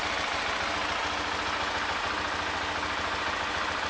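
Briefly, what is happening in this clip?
KTM 690 SMC R supermoto's single-cylinder engine idling steadily.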